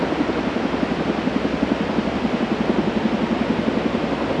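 Army CH-47 Chinook tandem-rotor helicopter in flight, its rotor blades beating in a rapid, steady pulse.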